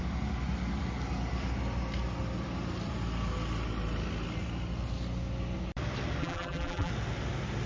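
Steady low rumble of diesel engines from road-construction machinery running, mixed with passing road traffic; it breaks off for an instant about five and a half seconds in.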